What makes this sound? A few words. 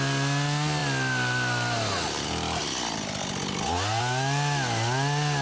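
chainsaw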